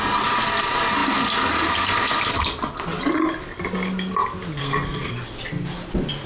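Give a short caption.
Water running from a bathroom basin tap over hands being washed.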